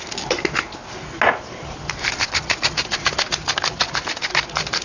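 A seasoning shaker shaken over raw chicken, then one sharp click about a second in. After it, a hand spice grinder is twisted: a quick, even run of crunching clicks, about three or four a second.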